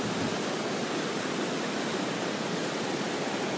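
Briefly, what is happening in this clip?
Mountain stream rushing and splashing over rocks in a steady roar.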